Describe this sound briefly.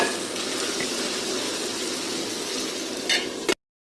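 Boneless chicken pieces frying in oil in an aluminium pot, sizzling steadily while being stirred with a metal spatula.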